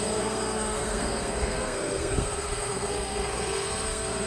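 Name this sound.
drone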